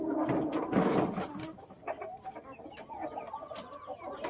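Shamo chickens clucking, with scattered knocks and rustling, loudest in the first two seconds.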